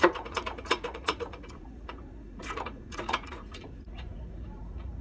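3/8-inch ratchet with a 13/16 spark plug socket clicking as it backs a loosened spark plug out of a Kawasaki mower engine's cylinder head. The clicks come in short irregular runs, several in the first second and a half and a few more near the middle.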